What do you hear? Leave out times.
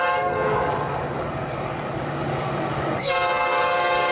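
EMD F40PH diesel locomotive's horn blowing a highway-crossing sequence: long, long, short, long.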